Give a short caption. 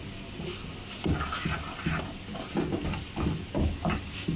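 Slotted wooden spatula stirring a thick onion-tomato masala in a kadai, with irregular knocks and scrapes against the pan, over a steady sizzle of the masala frying in oil.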